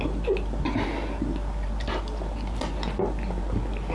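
Close-miked eating sounds: chewing, with the soft wet squish of fufu and okra soup being worked by fingers on a plate. A few short, sharp clicks and smacks stand out, the loudest around the middle.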